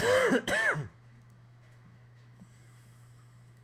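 A man coughing twice in quick succession within the first second, then only a faint steady low hum.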